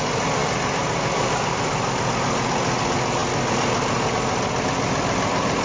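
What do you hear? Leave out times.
Antique tractor engines running in a slow parade. The diesel engine of an Oliver Super 99 Diesel tractor is loudest as it passes close.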